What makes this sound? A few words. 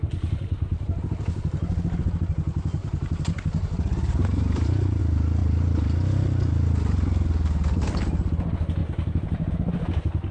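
engine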